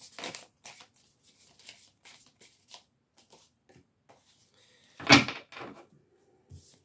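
Oracle cards being shuffled and handled: a string of short, light slaps and swishes, with one louder thump about five seconds in.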